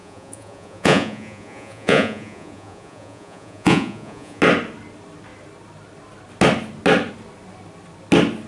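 Tabla dayan, the small treble drum, struck with the fingertips on its black centre patch: eight short strokes in four slow pairs, each dying away quickly. This is the two-stroke 'Tere' of the Tere Kete Ta pattern, played slowly for practice.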